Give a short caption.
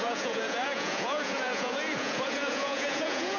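A pack of four-cylinder midget race cars running hard on a dirt oval. Several engines sound at once, their pitch rising and falling over and over as they lift and get back on the throttle through the turns.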